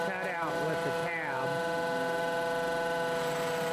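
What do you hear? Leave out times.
High-speed spindle on a Grizzly G0705 mill engraving a metal medallion: a steady, multi-tone whine from the spindle, with shifting, gliding whirs from the machine's axis motion as the cutter traces the design.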